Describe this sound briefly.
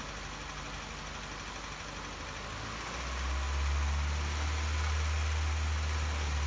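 The slipper launch's red inboard petrol engine idling steadily, with a deep low hum.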